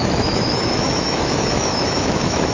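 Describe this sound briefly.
Steady road and wind noise from a car driving slowly, with a thin high whine that wavers up and down in pitch for most of the time.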